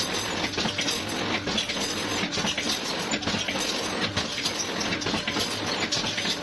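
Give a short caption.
Automatic rebar straightening and stirrup-bending machine running, with a continuous dense metallic clatter and rattling.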